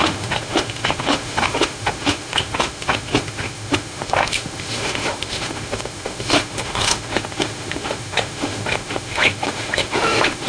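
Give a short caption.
Close-miked chewing and biting of stir-fried ramen noodles with vegetables.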